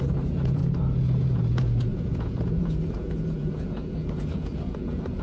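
Jet airliner cabin noise during the landing rollout: a steady low rumble from the engines and the wheels on the runway, with ground spoilers deployed. The engine tone dies away after about two seconds and the rumble eases as the plane slows, with small rattles in the cabin.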